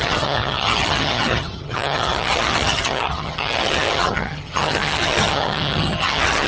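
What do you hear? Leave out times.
Concrete rakes (come-alongs) being dragged through wet concrete.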